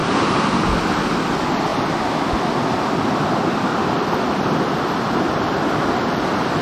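Shallow rocky river running over stones: a steady, even rush of flowing water.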